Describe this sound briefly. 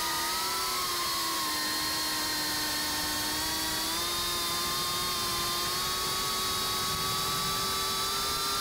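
Cinewhoop FPV drone's brushless motors and ducted propellers whining, heard close through the onboard camera's microphone.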